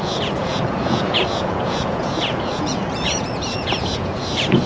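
Birds calling: short falling chirps several times a second, with a brief run of warbling notes about three seconds in, over a steady hiss.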